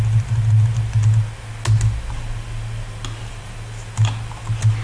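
A few separate, faint computer mouse and keyboard clicks as text is selected and copied, over a steady low electrical hum.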